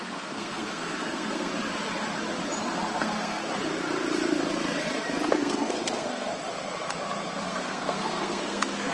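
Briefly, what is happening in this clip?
Steady outdoor background noise: an even hiss with a thin high tone running through it and a few faint clicks.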